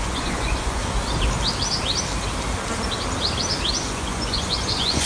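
Small garden birds chirping and singing, with many quick, high, rising notes in irregular clusters, over a low steady rumble.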